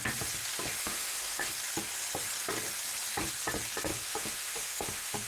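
Prawns and langoustines sizzling steadily in hot oil in a non-stick frying pan, stirred with a wooden spatula, with frequent short clicks and scrapes against the pan.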